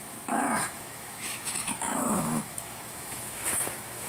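A Shih Tzu vocalizing twice: a short sound about half a second in, then a longer growling whine about two seconds in that falls in pitch. It is asking for a tennis ball it cannot reach.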